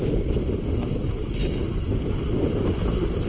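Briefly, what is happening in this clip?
Wind buffeting an action camera's microphone at downhill mountain-bike speed, a loud steady low rumble, with scattered clicks and rattles from the bike running over gravel and dirt.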